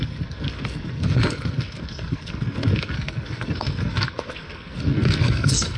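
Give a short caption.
Footsteps crunching on a rocky gravel trail while a loaded kayak on a small wheeled cart rattles and bumps over the stones behind.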